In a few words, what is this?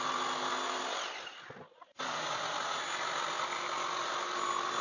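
power tool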